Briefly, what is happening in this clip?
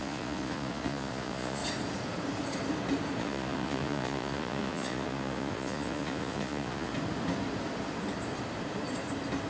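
ČD class 680 Pendolino electric train running past close by, with a steady rumble and hum and many irregular clicks of wheels over rail joints.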